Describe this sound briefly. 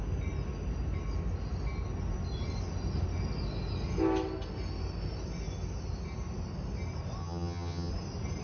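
Amtrak California passenger train of bilevel cars rolling past a station platform, a steady low rumble of wheels on rail.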